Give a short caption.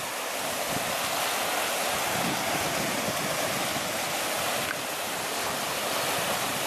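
Muddy floodwater rushing down a drainage channel that is running full after a flash flood, a loud, steady rushing noise.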